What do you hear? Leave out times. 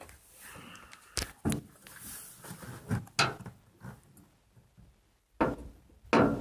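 About five short, sharp knocks and taps from hands and a knife against a pickup's steel tailgate while a small squirrel carcass is being cut open, with faint handling noise between.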